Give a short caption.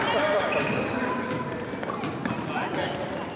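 Basketball game in a gymnasium: a ball dribbling on the hardwood court amid a steady, overlapping din of indistinct voices from players and spectators.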